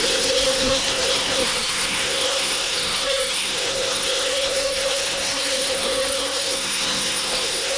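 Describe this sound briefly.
Electric cold fogger's motor starting up.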